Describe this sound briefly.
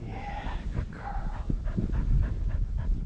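Dog panting quickly as it runs through deep powder snow.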